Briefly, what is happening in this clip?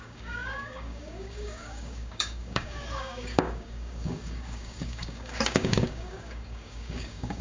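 Plastic tub and utensils being handled on a glass-top stove: scattered knocks and clatters.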